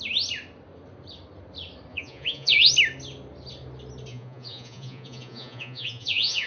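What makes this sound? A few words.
saltator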